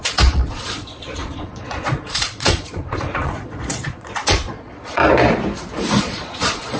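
Irregular clicks and knocks of a knife working off the tough stem of a red kuri squash on a glass cutting board, with a louder, longer clatter about four and a half seconds in.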